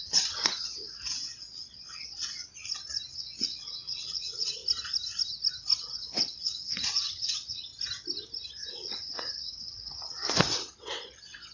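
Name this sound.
animal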